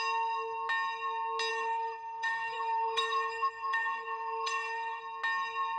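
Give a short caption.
A single church bell with a strike note of a'' (a2) swinging and ringing.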